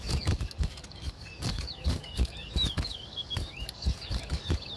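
Towa-towa (chestnut-bellied seed finch) singing short gliding whistled notes, over a run of low thumps and wing flutters.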